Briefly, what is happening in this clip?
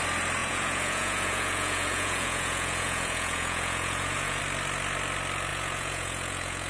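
Swaraj tractor's diesel engine running steadily under load while it pulls a disc harrow through the soil.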